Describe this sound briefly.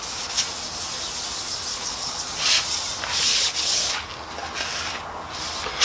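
A pad rubbing paste wax across the metal bed of a 12-inch jointer.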